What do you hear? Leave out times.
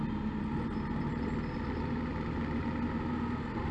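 Motorcycle engine running at road speed, heard from behind the windshield over steady wind and road noise.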